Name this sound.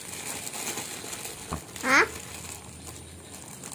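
plastic bag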